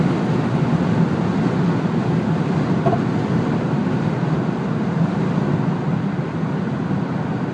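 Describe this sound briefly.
Cabin noise of a Skoda Octavia Scout's 2.0 TDI diesel car at about 200–220 km/h: a steady mix of engine, tyre and wind noise.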